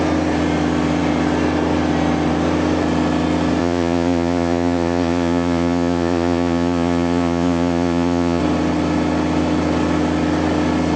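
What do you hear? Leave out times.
Kubota BX23S compact tractor's three-cylinder diesel engine running at a steady, unchanging speed while the front loader and grapple work brush.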